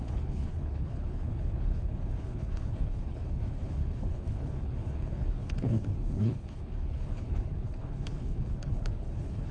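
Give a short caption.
Steady road and engine noise inside a moving car's cabin on a snow-covered road.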